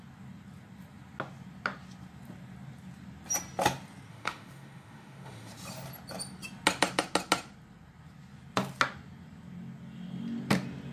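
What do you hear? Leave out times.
Plastic rice paddle scraping and tapping against a rice cooker's inner pot as cooked rice is stirred: scattered sharp knocks.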